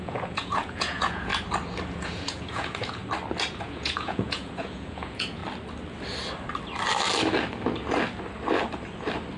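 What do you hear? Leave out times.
Close-up chewing and crunching of pani puri, crisp fried puri shells filled with spiced water, with many small crunches throughout.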